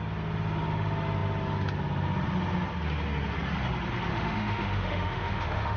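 Wooden passenger ferry's inboard engine running steadily under its open engine hatch, a low hum with a steady higher tone over it. The passengers take it for some problem with the boat.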